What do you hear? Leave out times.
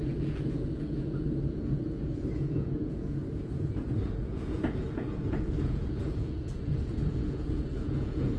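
NGT8D low-floor tram running on its rails: a steady low rumble with scattered short clicks and knocks.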